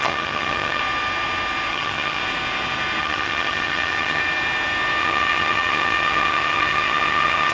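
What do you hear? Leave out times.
Ikeda RM1300 radial arm drill press running under power, its 5 HP spindle motor and gear head giving a steady whine of several held tones over a hiss.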